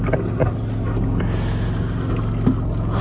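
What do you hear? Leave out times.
Steady low hum of a yacht's onboard generator running.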